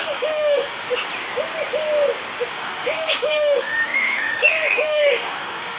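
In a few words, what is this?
bird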